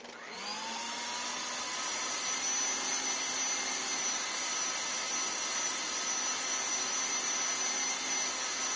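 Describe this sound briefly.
Electric stand mixer with a center-post bowl and dough hooks kneading soft pretzel dough.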